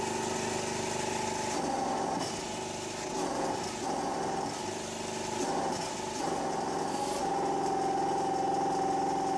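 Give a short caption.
Powered hydraulic press's pump motor running with a steady whine while the ram is driven down onto a bearing driver to press a tapered roller bearing into a steering hub.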